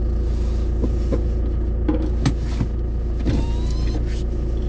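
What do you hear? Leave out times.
Steady low hum of a stationary car engine idling, with a few short clicks and faint street sounds over it.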